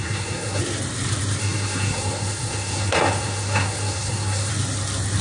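Rolled meat roast simmering in wine and cooking fat in a pot, a faint, steady sizzle as the wine cooks down. One short knock about two and a half seconds in.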